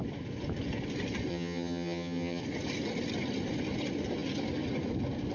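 Rice combine harvester running steadily as it drives through and cuts standing rice, engine and machinery at a constant, even pace.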